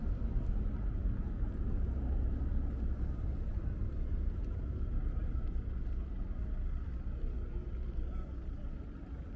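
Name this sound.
traffic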